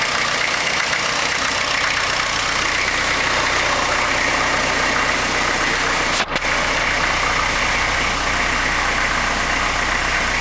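Fiat Uno's petrol engine idling steadily, with a brief dropout in the sound about six seconds in.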